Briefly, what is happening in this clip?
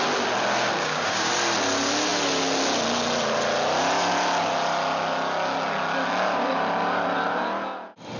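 Drag-racing car engines, including a supercharged drag car, revving hard and running at full throttle, the pitch climbing and falling.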